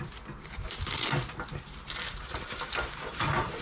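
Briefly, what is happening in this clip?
Handling noise: LiPo battery packs and their fabric safety bags being lifted and moved about over a metal tray, with rustling and light clunks and clatters in several short bursts.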